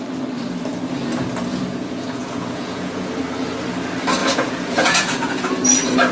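A steady low hum, with several sharp metallic clinks of kitchen utensils from about four and a half seconds in to near the end.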